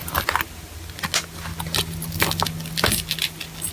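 Gold-tone metal chain straps of small handbags clinking and rattling as they are handled, in scattered light clicks, with one sharp click a little over a second in and a short cluster of clinks about three seconds in.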